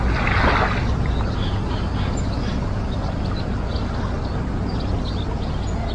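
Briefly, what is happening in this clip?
Outdoor waterside ambience.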